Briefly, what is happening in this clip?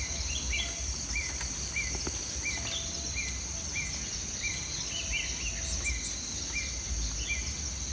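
Dusk insect chorus.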